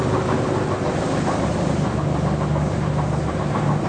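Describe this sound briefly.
Steady mechanical drone of running station machinery: a low hum over a rumbling noise.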